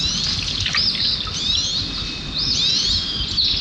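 Wild birds calling: many short chirps and whistled slurs, rising and falling, overlap continuously, with one sharper call just before the end.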